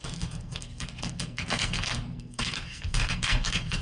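Black plastic trading-card hit pack crinkling and crackling in gloved hands as it is torn open. It makes an irregular run of sharp crackles, loudest about halfway through and again near the end.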